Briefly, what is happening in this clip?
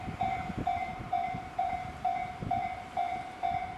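A Tobu 30000 series ten-car train passes close by over a level crossing, wheels clattering, while the crossing bell rings.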